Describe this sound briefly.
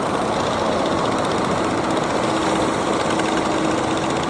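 Steady rushing of surf and wind under the running engines of motorized wooden fishing boats.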